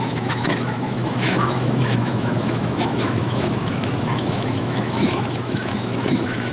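A whelping dog licking and breathing: faint small wet clicks scattered through, over a low steady hum.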